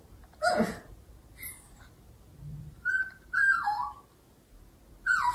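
A small dog whining in short, high-pitched whimpers that fall in pitch, three or four times, faint.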